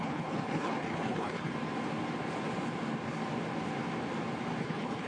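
Steady cabin noise inside a Boeing 777-300ER at cruise altitude: an unbroken rush of airflow and engine noise with a faint steady hum over it.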